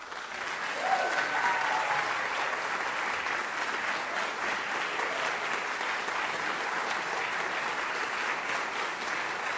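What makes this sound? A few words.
applause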